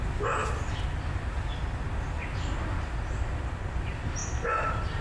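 Newborn kittens mewing: two short, thin cries, one about half a second in and one near the end, over a low steady background rumble.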